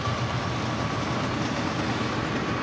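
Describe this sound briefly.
BNSF freight train passing at speed: a steady, loud rumble and clatter of wheels on the rails.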